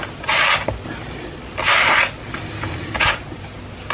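A hand scraping and scooping through damp, crumbly bath bomb mixture of bicarbonate of soda and citric acid in a metal tray: about four short, gritty scrapes roughly a second apart.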